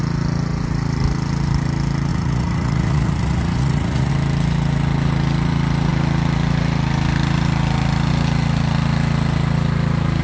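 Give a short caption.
Small gasoline engine of a rear-tine rototiller running steadily under load while tilling garden soil, growing gradually louder.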